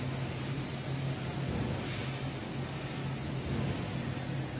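Metal lathe running steadily while cutting a lead screw thread: a constant low drone from the motor and gearing over an even hiss.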